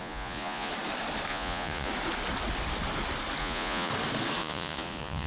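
Wind buffeting the microphone over small waves washing against a rocky shore. A hiss builds around four seconds in and cuts off suddenly about five seconds in.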